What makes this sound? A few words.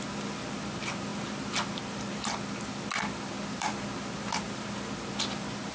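slime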